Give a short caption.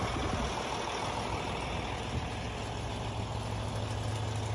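Cat 980K wheel loader's C13 diesel engine idling steadily.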